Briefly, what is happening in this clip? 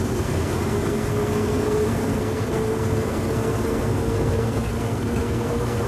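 Atlanta Plane Train, a rubber-tyred automated people mover, running through its tunnel: a low steady rumble under an electric motor whine that rises steadily in pitch as the train gathers speed.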